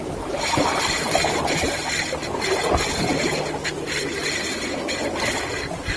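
Water sloshing and lapping against the hull of a small boat drifting on an ocean swell, an uneven splashy wash with many small slaps.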